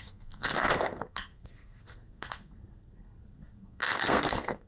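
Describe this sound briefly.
Plastic water bottle toy crackling and crunching as a dog bites and chews it, in irregular bursts: long stretches of crunching early on.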